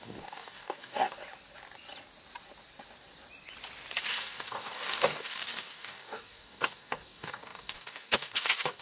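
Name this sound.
leaf litter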